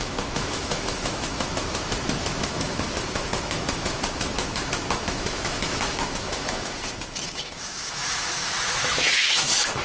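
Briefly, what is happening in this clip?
Fine-mesh sieve being tapped to dust powdered sugar over piped ladyfinger batter.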